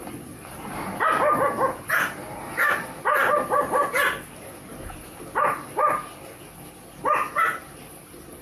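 A dog barking repeatedly in short, high-pitched barks, some single and some in quick runs of three or four.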